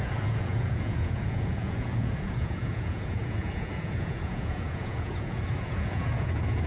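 Boeing 737's twin turbofan engines at takeoff power on the takeoff roll, a steady low roar that grows louder near the end.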